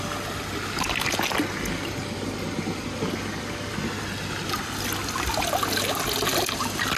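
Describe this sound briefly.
Swimming-pool water sloshing and trickling as a plastic scoop moves through it and lifts a small die-cast toy car out, water running off the scoop.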